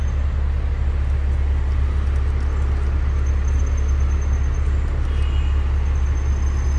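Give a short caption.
Busy city street ambience: a steady low rumble of road traffic.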